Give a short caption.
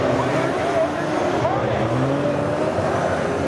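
A pack of V8 saloon cars racing on a dirt oval. Several engines are heard at once, their notes rising and falling over and over as the drivers throttle through the turns.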